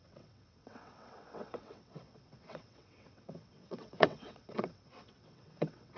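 Scattered clicks and knocks of hard plastic dash trim being handled as a car's glove box is fitted back onto its lower pivot. The loudest knock comes a little past halfway, with another near the end.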